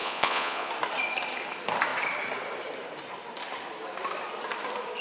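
Badminton rally: sharp taps of racket strings striking the shuttlecock every second or so, with short squeaks of shoes on the court floor.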